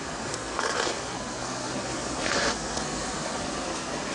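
Steady background noise with two brief knocks, one about half a second in and one near two and a half seconds in.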